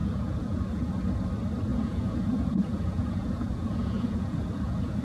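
Steady low mechanical rumble, with a single sharp click about two and a half seconds in.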